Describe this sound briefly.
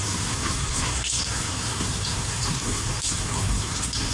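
Batter-coated potato slices deep-frying in hot oil: scattered pops and crackles, with a steady low hum underneath.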